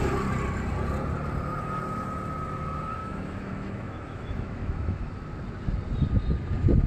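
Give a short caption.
Road traffic: a motor vehicle engine running steadily nearby.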